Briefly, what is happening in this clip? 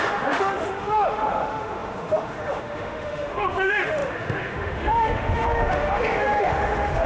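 Football match sound with no crowd: players shouting to each other across the pitch over the occasional thud of the ball being kicked.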